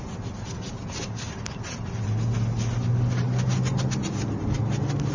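Shop towel rubbing over the bare front wheel hub of a Hummer H2 in quick repeated wiping strokes, wiping off brake cleaner and rust. From about two seconds in, a low steady hum comes up underneath and is the loudest sound.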